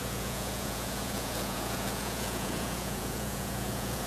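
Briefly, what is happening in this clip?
Gas-engine Simpson 3200 psi pressure washer running steadily, with the hiss of its high-pressure water spray.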